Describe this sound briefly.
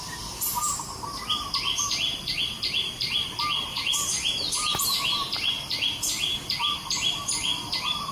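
Birds calling outdoors.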